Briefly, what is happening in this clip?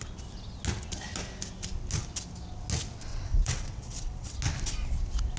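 Ball impacts from juggling.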